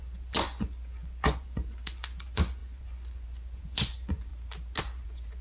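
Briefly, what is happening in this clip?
Glossy glitter slime being squeezed and poked by hand, giving sharp clicks and pops at an irregular pace, a few louder than the rest.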